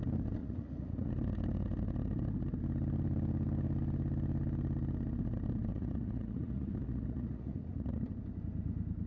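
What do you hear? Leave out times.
Triumph Scrambler 1200 XC's parallel-twin engine and exhaust running under way, heard from the rider's seat.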